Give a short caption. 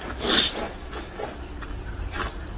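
Person eating soup with a metal spoon.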